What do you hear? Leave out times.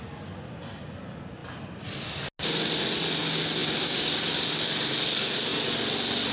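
Low background din.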